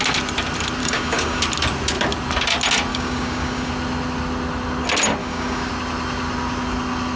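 Irregular metallic clicks and clacks from tie-down strap hardware as a motorcycle is strapped to a flatbed tow truck's steel deck. A louder clack comes about five seconds in. Underneath, an engine idles with a steady hum.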